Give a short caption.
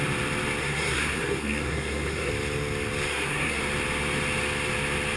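Aluminum boat's motor running at a steady cruising speed, with water rushing along the hull.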